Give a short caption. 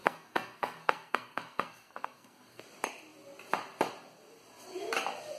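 Metal spoon tapping and clinking against an aluminium sheet pan while a milky soak is spooned over a cake.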